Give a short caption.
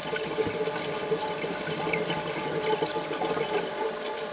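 Underwater sound of water gurgling and sloshing in a sea surge, over a faint steady hum.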